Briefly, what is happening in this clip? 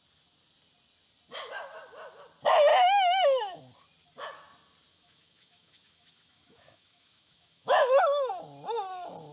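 Dogs howling in long, wavering calls, repeated in about six spells with short pauses between.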